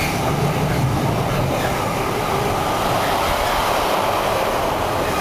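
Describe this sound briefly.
Container train hauled by a Class 66 diesel locomotive passing at speed.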